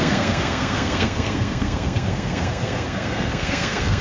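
Wind buffeting the microphone over the rush of waves along the hull of a sailboat under sail. The rush of water swells at the start and again near the end.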